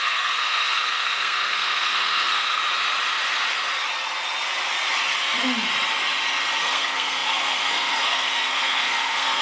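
Handheld hair dryer running steadily on its cool-air setting, a rush of air with a thin high whine, then switched off abruptly at the very end.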